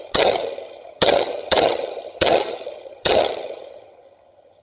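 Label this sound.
pistol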